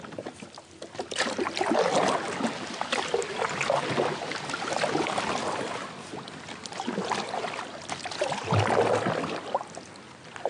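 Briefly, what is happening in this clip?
Kayak paddle strokes.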